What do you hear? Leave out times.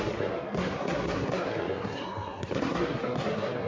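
Firework batteries firing in rapid, continuous volleys of shots and bursting stars.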